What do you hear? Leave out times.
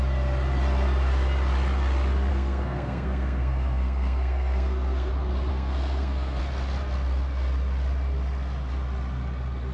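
A steady low engine drone with a few held tones.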